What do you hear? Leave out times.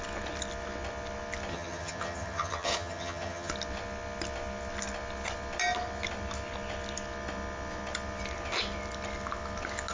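A person chewing a mouthful of chicken curry and rice eaten by hand.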